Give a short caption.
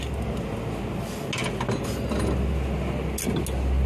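Steel hand tools, a ring spanner and a screwdriver, clinking against the rocker adjusters and camshaft of an open diesel cylinder head during a valve-clearance adjustment: a few sharp metallic clinks.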